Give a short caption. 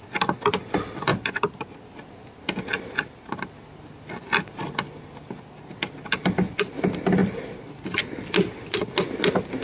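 Hand screwdriver backing screws out of a 1996–2000 Honda Civic's plastic interior trim panel.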